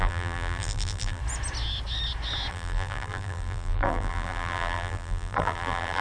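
Long-handled tool scraping and dragging old hay and droppings off a chicken house's shower-liner floor, in a few separate scrapes and knocks. A bird chirps several times from about a half to two and a half seconds in, over a low steady rumble.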